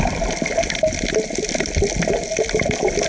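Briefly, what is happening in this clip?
Water heard through a submerged camera: a muffled, wavering churning and bubbling, with many small clicks throughout.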